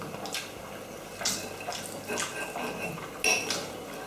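Knife and fork scraping and clinking on a plate while cutting a sausage, with a sharp clink of metal on the plate about three and a half seconds in.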